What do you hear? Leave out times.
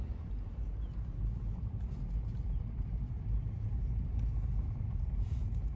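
Motorboat under way.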